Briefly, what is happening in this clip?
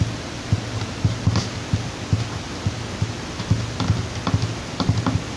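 A pen writing on a sheet of paper: faint, irregular small taps and scratches.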